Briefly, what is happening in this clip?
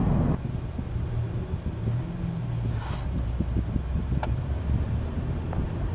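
Car interior road noise while driving: the engine and tyres drone steadily, heard from inside the cabin, with a few light clicks and rattles.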